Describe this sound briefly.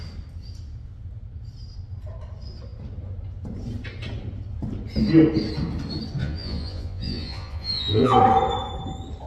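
German Shepherd whining in short, high-pitched whimpers, over and over, while it heels beside its handler.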